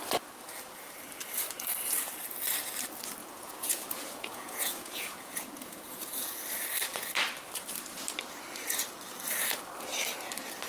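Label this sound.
axe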